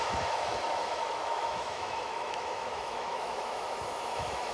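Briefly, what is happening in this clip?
Container freight train's wagons rolling away on the track, the wheel noise fading steadily as the train recedes, with a thin steady ringing tone over it and scattered knocks from the wheels.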